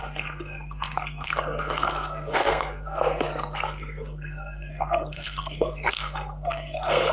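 Close-miked chewing and biting of a person eating with their hand, a run of irregular short mouth noises.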